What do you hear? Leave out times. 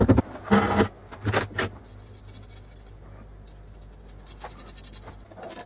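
Steel rods and small metal parts handled on an aluminium plate.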